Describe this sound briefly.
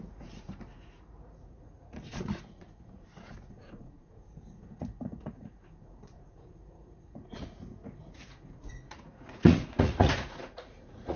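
Scattered plastic knocks and clatters from a plastic storage-tote generator box being handled.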